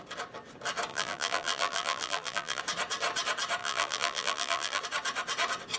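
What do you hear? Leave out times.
Hand file rasping in fast strokes along the plate slots of a Harley-Davidson shovelhead clutch basket clamped in a vise, filing off burrs that the clutch plates have worn in, notches that make for hard shifts. The filing runs in two long spells with a short break between them.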